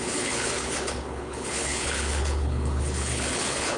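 Juki industrial straight-stitch sewing machine running and stitching a seam. The motor hum grows stronger about halfway in and stops shortly before the end.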